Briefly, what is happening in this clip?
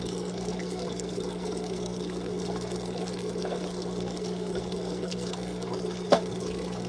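Aquarium filter running: a steady trickle of water falling back into the tank over a low electric hum.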